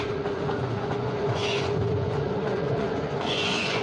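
Belt conveyor running with a steady mechanical hum and rumble, while plastic potato-chip bags on it crinkle three times as they slide along.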